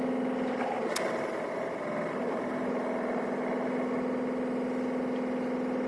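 A steady droning hum with a strong low tone and evenly spaced overtones, and a single brief click about half a second in.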